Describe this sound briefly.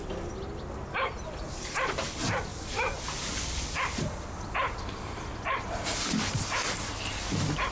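A dog barking again and again in short, separate barks at irregular intervals, over a low steady background hum.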